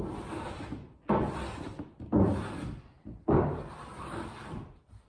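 Four strokes of a hand tool worked against wood furring strips overhead, about one a second. Each begins sharply and fades over about a second.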